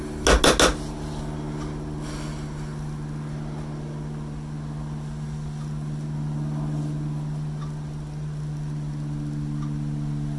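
Three sharp clicks in quick succession about half a second in, then a faint, steady low hum in a quiet small room.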